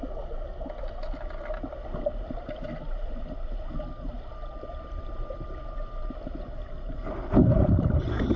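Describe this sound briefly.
A diver's breathing heard underwater through a surface-supplied air hose and regulator: short hissing inhalations.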